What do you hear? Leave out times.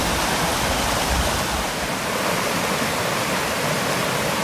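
Steady rushing of a small two-tiered waterfall, about 7 m high, pouring into its pool.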